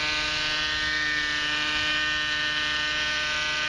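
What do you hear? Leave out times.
Small two-stroke nitro glow engine of a Thunder Tiger 30-size RC helicopter running at flying speed, a steady high whine with rotor noise.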